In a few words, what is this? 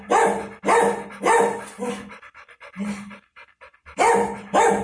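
dog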